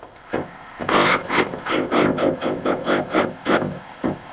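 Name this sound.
screwdriver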